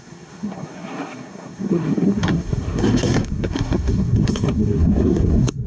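A plastic geocache box being handled and its lid pressed shut, with several sharp plastic clicks and knocks. From about two seconds in, a loud low rumble on the microphone sits under them.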